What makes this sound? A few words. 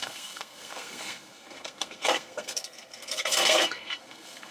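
coffee grinder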